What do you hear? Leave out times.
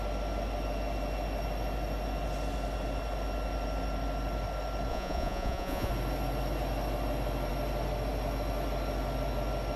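EMD SD70ACE diesel-electric locomotive's 16-cylinder two-stroke prime mover running at high idle: a steady heavy rumble with a constant high whine over it.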